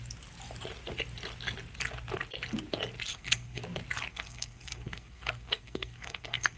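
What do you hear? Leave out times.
Close-up chewing of a mouthful of fried sausage and rice-cake skewer (sotteok) coated in Bburinkle seasoning.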